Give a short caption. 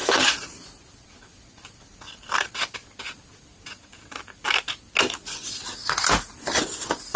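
Scissors cutting through a sheet of old book paper in a series of short, crisp snips with pauses between cuts.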